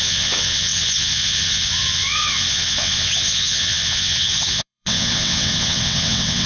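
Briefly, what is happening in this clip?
Outdoor ambience.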